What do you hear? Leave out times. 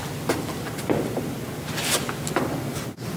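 Rubber-soled sneakers scuffing and tapping on a hard floor as the feet step and pivot.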